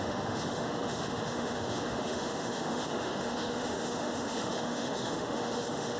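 Domestic cat purring close to the microphone, a steady continuous rumble.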